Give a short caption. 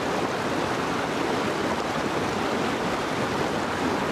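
Small mountain forest creek flowing over rocks in low cascades: a steady, even rush of water.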